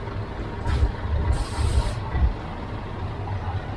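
Heavy truck diesel engine running low and steady as the truck manoeuvres at walking pace. About one and a half seconds in comes a short hiss of compressed air released from the air brakes, lasting well under a second.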